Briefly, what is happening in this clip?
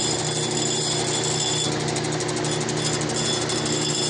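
Diamond Pacific Genie cabbing machine running with a steady hum and high whine as a turquoise cabochon on a dop stick is ground against its wet diamond wheel, with scratchy grinding coming and going as the stone is pressed on and eased off several times.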